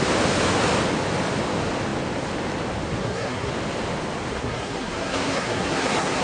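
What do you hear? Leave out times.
Ocean surf.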